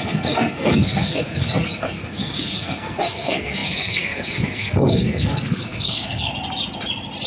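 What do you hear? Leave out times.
Birds chirping in open country.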